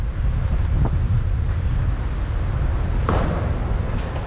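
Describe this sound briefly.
Steady low rumble of wind on the microphone and road noise from a moving electric scooter, broken by three short sharp knocks or rattles.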